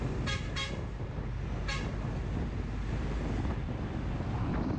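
Truck horn giving three short toots, two in quick succession and a third about a second later, over a steady low rumble of passing truck traffic.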